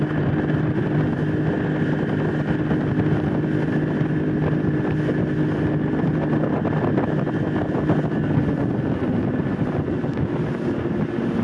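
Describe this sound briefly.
Bass boat's outboard motor running steadily at cruising speed, with wind noise on the microphone.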